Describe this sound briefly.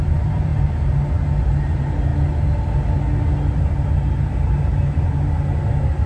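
Dubai Metro train running steadily between stations: a continuous low rumble heard from inside the carriage.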